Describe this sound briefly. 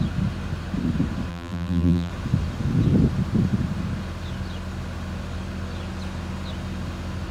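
Trackmobile railcar mover's diesel engine running steadily as it moves a string of covered hopper cars.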